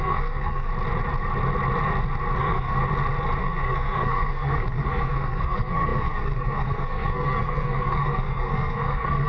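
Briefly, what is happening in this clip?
Steady rush of wind and road noise picked up by a handlebar-mounted GoPro on a road bike riding at speed.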